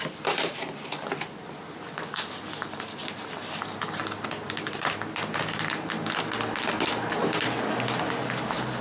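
Paper and card crinkling and rustling as hands handle small patterned paper compartments, with scattered sharp crackles that come more thickly in the second half.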